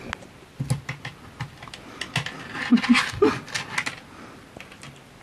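Scattered light clicks and taps of a cat pawing at a plastic activity toy, with a few short vocal sounds about three seconds in.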